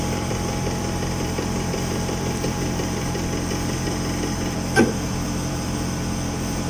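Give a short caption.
Sirona inLab MC XL dental milling unit running its automatic calibration.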